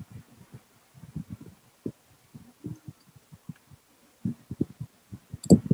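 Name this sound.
clicks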